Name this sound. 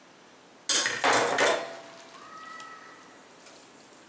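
kitchen knife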